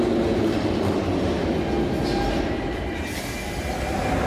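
Ezh3 metro train pulling into the station and braking to a stop at the platform: wheel rumble on the rails with some brake noise, easing off as the cars slow.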